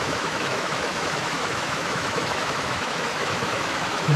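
Mountain stream rushing steadily over rocks, a constant even hiss of flowing water. A short low grunt from a person comes about three and a half seconds in.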